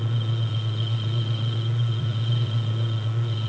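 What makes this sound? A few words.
metal lathe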